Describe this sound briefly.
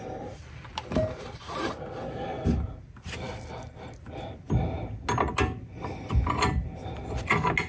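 Open-end wrench working a brake line fitting on a disc brake caliper: irregular metallic clicks and taps as the wrench is fitted and pulled, with scraping and rubbing in between.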